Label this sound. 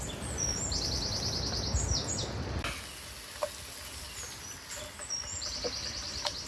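bird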